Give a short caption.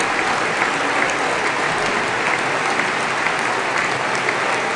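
A large assembly of members of parliament applauding steadily for nearly half a minute.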